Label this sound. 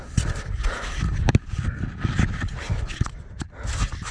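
breathing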